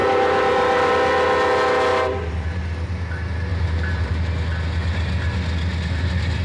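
Norfolk Southern diesel locomotive's air horn sounding a long chord-like blast that cuts off about two seconds in, then a steady low drone of the locomotive and its freight cars running past.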